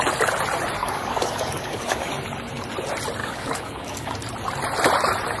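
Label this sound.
lake waves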